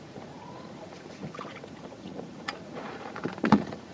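Wind and water noise around an open bass boat, with a few sharp knocks on the boat; the loudest knock comes about three and a half seconds in.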